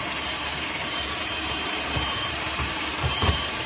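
Krups 3 Mix electric hand mixer running steadily, its beaters whipping thickened cream in a plastic tub, with a few low thumps a little past three seconds in. The cream is at the stiff whipped stage and has not yet broken into butter.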